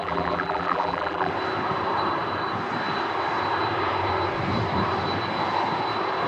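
Twin jet engines of an Airbus A330 running at taxi power as it rolls past close by: a steady loud rush with a thin, high whine over it. A second steady tone comes in near the end.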